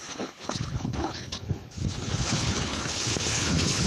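Wind rumbling on the microphone and the hiss of a snowboard sliding over snow. Both grow louder from about halfway through as the rider picks up speed.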